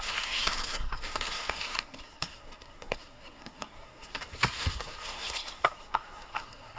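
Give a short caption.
A cat pawing and clawing at the fabric cover of a 'Catch Me If You Can 2' cat toy, its feather wand moving under the cover: irregular bursts of rustling and scratching, with sharp clicks.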